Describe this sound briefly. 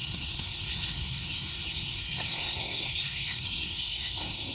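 Steady, high-pitched chorus of insects, one continuous trill with only brief dips.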